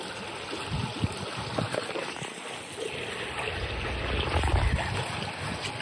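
Shallow creek water flowing and trickling steadily, with a low rumble swelling up about two-thirds of the way through.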